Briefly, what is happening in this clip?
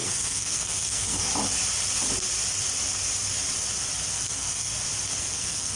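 Chopped onions and ginger-garlic paste sizzling steadily in hot oil in a nonstick kadai, being sautéed to cook off the raw smell of the paste.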